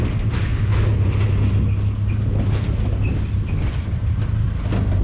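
Benelli TRK 502X's parallel-twin engine running steadily at low speed while crossing a bridge, with irregular knocks and rattles from the bridge deck under the tyres.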